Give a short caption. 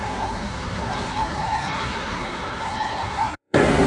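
Hurricane wind. First comes a whistling tone that wavers slightly in pitch, with a few clicks. After a sudden cut, there is a louder, even rush of wind and driving rain with a steady tone underneath.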